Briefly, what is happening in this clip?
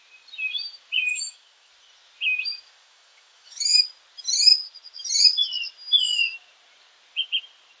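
Several songbirds singing in the morning, with overlapping chirps and short whistled phrases.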